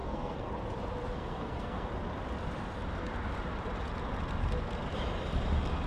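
Steady road traffic noise with cars and trucks going by, the low rumble swelling a little near the end.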